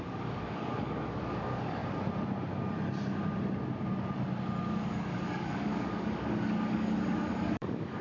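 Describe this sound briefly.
Steady downtown street noise.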